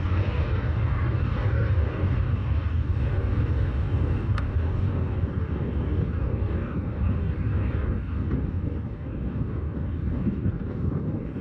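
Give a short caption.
Boeing 737-500's CFM56 turbofan engines at takeoff thrust.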